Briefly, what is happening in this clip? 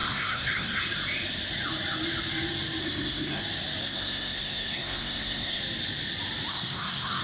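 Cicadas singing: a steady high-pitched drone.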